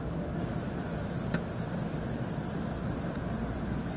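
Steady low rumbling noise inside the cab of a standing JR Central 313 series electric train, with one sharp click about one and a half seconds in.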